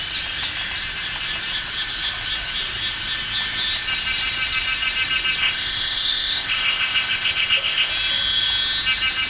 中路坑, 桃米里, Puli Township - Cicada, Bird and Frog sounds
Cicada sounds, Bird sounds, Frog sounds
Nantou County, Puli Township, 機車道, 6 June 2016, 17:47